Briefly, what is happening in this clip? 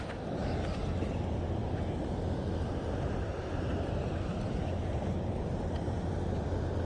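Steady, deep roar of water rushing out of a dam's open spillway gates and churning through the tailwater.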